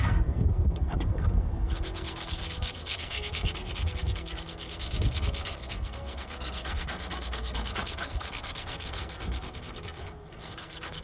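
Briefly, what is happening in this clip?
Toothbrush bristles scrubbing the petrol-wet circuit board of a Gigabyte GTX 780 Ti graphics card, a rapid scratchy rubbing that runs for most of the time.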